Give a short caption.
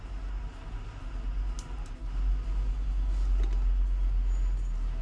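Steady low rumble of background noise, with a few light clicks as phone parts and glass are handled on the bench.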